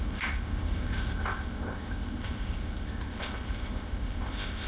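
Hands rubbing and pressing on a bare back during a massage, with a few brief rustling strokes over a steady low hum.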